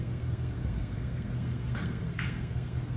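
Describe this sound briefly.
Steady low hum of a snooker hall's room noise.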